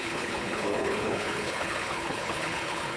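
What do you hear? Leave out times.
Beyer-Garratt articulated steam locomotive No. 143 moving slowly, with a steady hiss of steam and a few sharp metallic clicks from the running gear and rails.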